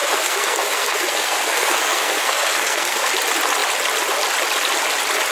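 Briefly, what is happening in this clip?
Shallow stream water running steadily, a constant even rush with no breaks.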